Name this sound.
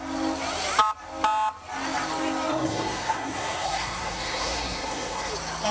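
fire truck horn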